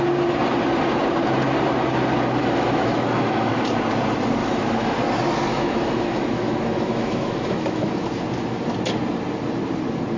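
Cars moving in city traffic, heard from inside a following car: a steady drone of engine and road noise, with a brief louder tone just after the start and two sharp clicks, about three and a half and eight and a half seconds in.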